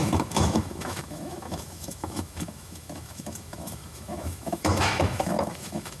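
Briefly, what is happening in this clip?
Scattered plastic clicks and knocks with rubbing and glove rustle, as hands press and twist the plastic top of a Mercedes W203 fuel level sender into the fuel tank opening until it snaps into place. The sharpest clicks come in a few groups.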